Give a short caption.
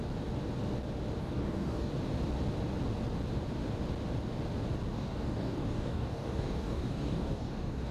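Steady road and wind noise heard inside a BMW 330d's cabin at Autobahn speed, under the low drone of its straight-six turbodiesel.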